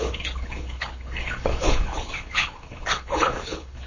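A small dog making a run of short, irregular sounds, a few a second.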